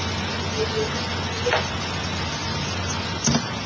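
Two short clicks about a second and three-quarters apart, over a faint steady hum, as a presentation slide is advanced.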